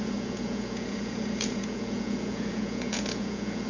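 Nylon zip ties being handled and threaded through one another, with a faint click about one and a half seconds in and a quick run of clicks near the end, over a steady low hum of room tone.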